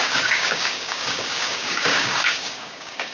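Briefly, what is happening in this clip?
Raw eggs being cracked and pulled apart by hand to separate the yolks from the whites: repeated sharp taps and crackles of eggshell, with plastic-bag rustling in two longer spells.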